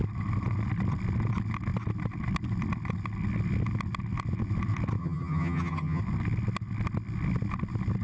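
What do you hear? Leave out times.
Loud, steady rumble of wind and trail vibration on a camera carried by a mountain bike rolling down rocky dirt singletrack.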